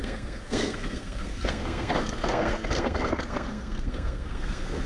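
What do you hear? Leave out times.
Mountain bike descending fast over a rough dirt and rock trail: continuous wind rush on the microphone and tyre rumble, with frequent rattling knocks from the bike over bumps.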